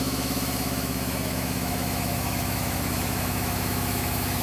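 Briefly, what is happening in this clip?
Sawmill band saw running with a steady low mechanical hum while mahogany planks and a log are fed through its blade.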